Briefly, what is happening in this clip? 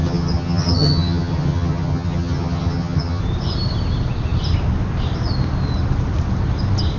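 Small birds chirping in short, high calls scattered throughout, over a steady low background rumble.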